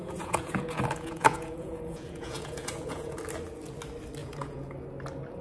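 Plastic cups and their snap-on lids handled on a wooden table: a few sharp clicks in the first second and a half, then lighter taps and ticks, over a faint steady hum.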